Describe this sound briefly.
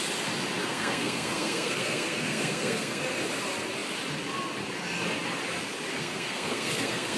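Steady rushing noise of tropical-storm wind and water, with wind buffeting the microphone.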